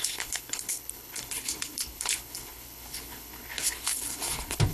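Clicks and crackles of a Dell laptop battery pack's plastic casing being turned and flexed by hand, with a dull thump near the end.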